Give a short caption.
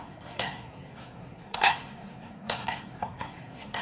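Play dough kneaded by hand in a bowl.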